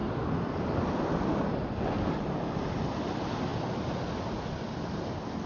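Atlantic surf washing onto the shore, with wind buffeting the microphone: a steady rush of noise with no distinct events.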